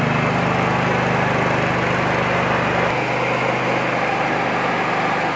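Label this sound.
rice mill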